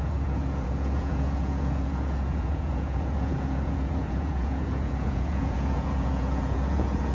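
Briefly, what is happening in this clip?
A few clusters of sharp clicks and knocks.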